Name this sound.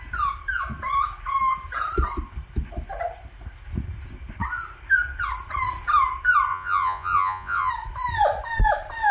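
dog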